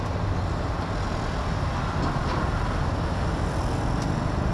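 Steady rumble of street traffic with no speech.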